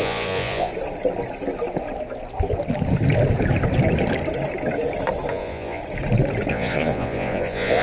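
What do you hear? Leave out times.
Scuba breathing underwater.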